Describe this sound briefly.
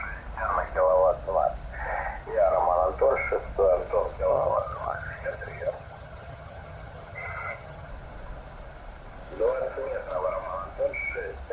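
A distant radio amateur's voice received on single sideband through the small loudspeaker of a Malahit DSP SDR receiver tuned to 14.138 MHz on the 20-metre band, picked up by a home-made magnetic loop antenna.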